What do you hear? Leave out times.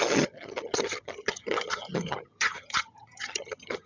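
Close-miked crunching and chewing of crisp golgappa (panipuri) puri shells, a dense run of sharp irregular cracks and crackles with brief pauses between mouthfuls.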